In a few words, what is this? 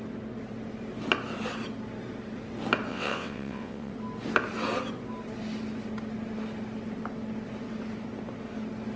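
knife slicing bread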